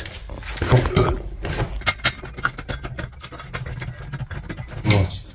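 A run of light, irregular clicks and clatters from a red hydraulic trolley jack being set and worked under the car's side sill. A short voice sound comes near the end.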